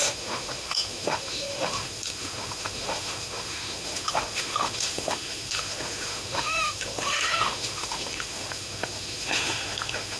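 Close-miked eating sounds: wet, sticky squelches and small clicks as rice and dal palak are mixed by hand on a steel plate, with scattered mouth smacks and a few short throaty sounds a little past the middle.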